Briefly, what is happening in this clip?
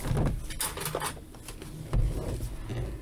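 Hands handling and turning over an action figure's cardboard box with its plastic window: scattered light knocks, taps and rustles of the packaging.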